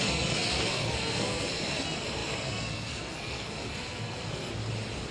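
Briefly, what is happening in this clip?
Street traffic noise from a vehicle passing.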